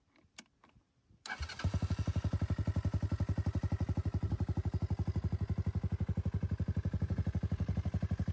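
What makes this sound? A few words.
go-kart engine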